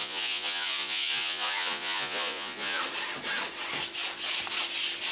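Paint brush scrubbing wet white oil paint across a stretched canvas, a rasping rub in quick repeated back-and-forth strokes.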